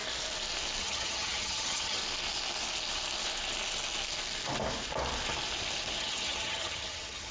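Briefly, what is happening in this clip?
Marinated chicken thigh sizzling steadily skin side down in a nonstick frying pan on medium heat. A few sharp knocks come through it.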